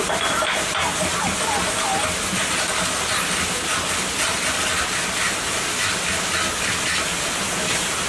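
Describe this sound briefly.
Light metallic clicks and taps of pliers and steel studs against the cast engine block as studs are threaded in by hand.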